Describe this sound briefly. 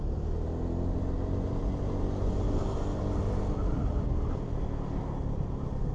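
Motorcycle engine running while riding.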